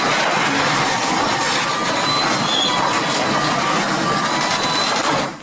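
Genie Stealth 750 (model 7055) 1.25 hp belt-drive garage door opener running, raising the door as it is jogged up with the up button while the up travel limit is set. It stops abruptly about five seconds in, followed by a single short click.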